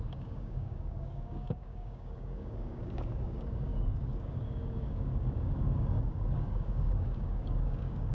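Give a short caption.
Car driving at low speed, heard from inside the cabin: a steady low rumble of engine and tyres on the road.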